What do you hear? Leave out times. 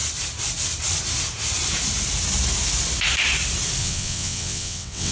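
Thick-nap paint roller loaded with wet paint being rolled back and forth over a wall: a sticky, crackling hiss that rises and falls with the strokes.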